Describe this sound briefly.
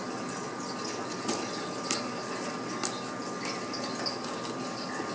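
Kittens scrabbling in a wicker basket: a few light clicks and scratches over a steady quiet room hiss with a thin hum.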